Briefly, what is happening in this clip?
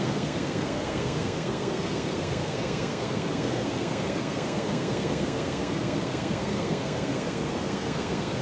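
A shallow creek running over rocks and stones: a steady, even rushing of water.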